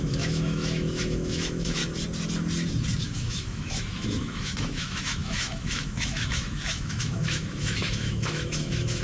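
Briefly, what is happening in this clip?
Knife blades scraping the hair off a wet piglet carcass: many short scraping strokes in quick, irregular succession.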